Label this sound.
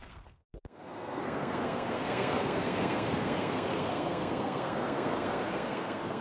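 ocean waves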